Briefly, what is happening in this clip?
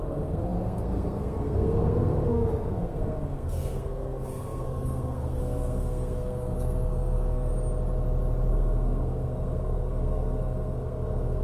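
Interior sound of a 2009 New Flyer D40LFR diesel transit bus on the move, its engine and drivetrain running steadily with a held whine. The pitch drops early on.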